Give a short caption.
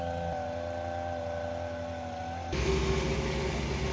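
Backpack leaf blower's engine running steadily.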